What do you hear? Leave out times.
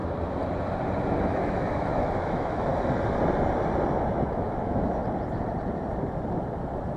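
Road traffic noise.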